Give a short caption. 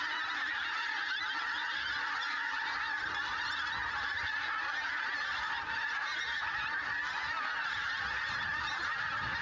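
A large flock of pink-footed geese calling together overhead, a dense, unbroken chorus of high honks with no pause.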